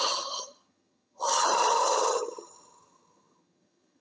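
A person's deep breath, heard as two loud pitchless breaths: a short one at the start, then a longer, louder breath out about one and a half seconds in, blown over an open glass jar.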